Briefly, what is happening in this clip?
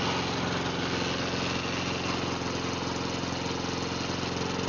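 Briggs & Stratton engine on a Rickel push lawn mower running steadily.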